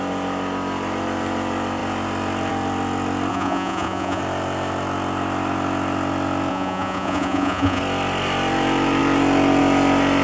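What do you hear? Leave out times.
An engine running continuously.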